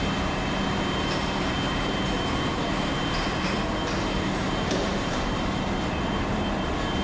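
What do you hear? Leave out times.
Ice plant machinery running steadily.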